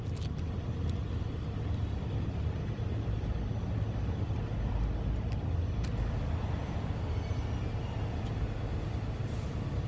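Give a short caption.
Steady low rumble of motor vehicles, with a few faint clicks scattered through.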